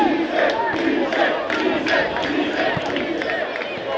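Football crowd chanting and shouting, voices rising and falling in a repeating rhythm about every half second.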